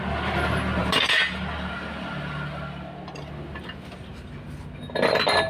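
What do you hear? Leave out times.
Steel leaf-spring leaves and hand tools clinking and clanking as a truck's front leaf spring pack is taken apart.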